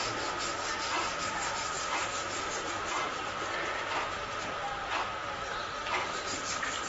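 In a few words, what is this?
spoon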